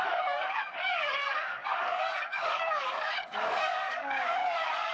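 Car tyres squealing loudly as a sedan drifts, a wavering high-pitched screech that breaks off briefly a few times.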